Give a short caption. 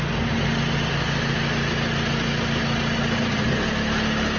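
An engine idling steadily in the background.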